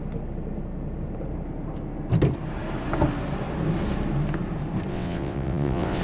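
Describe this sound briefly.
Steady car cabin noise.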